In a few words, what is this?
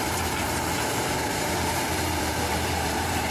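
bulldozer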